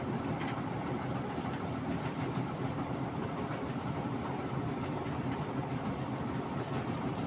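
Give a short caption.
Belarus tractor's diesel engine running steadily under load, driving a thresher whose threshing drum and shaker keep up a continuous, rapid clatter.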